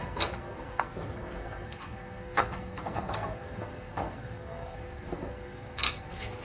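A series of light clicks and knocks as a hand works on the CNC router's mount during tramming, the sharpest about half a second in and near the end, over a faint steady hum.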